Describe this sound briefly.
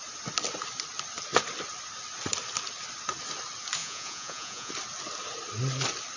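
Footsteps wading through a shallow stream.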